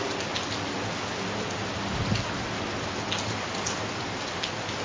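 Steady rain falling, with individual drops ticking close by, and a single dull thump about two seconds in.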